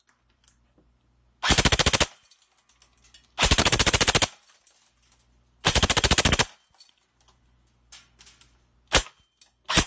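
Airsoft electric AR-15 fitted with a Tinley 35K motor on a 7.4 V LiPo, firing three short full-auto bursts of rapid mechanical shots, then two single shots near the end.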